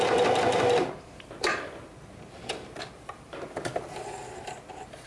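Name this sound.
sewing machine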